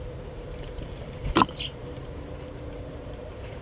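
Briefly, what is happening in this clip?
Male blackbird pecking at sunflower hearts on a stone bird table.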